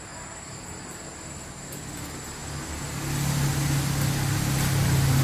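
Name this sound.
vehicle engine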